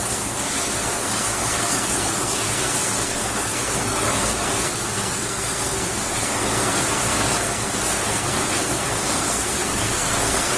almost distant storm soundscape with rain, São Sebastião da Grama - SP, Brasil - almost distant storm soundscape with rain
This soundscape archive is supported by Projeto Café Gato-Mourisco – an eco-activism project host by Associação Embaúba and sponsors by our coffee brand that’s goals offer free biodiversity audiovisual content.
5 April 2022, 18:46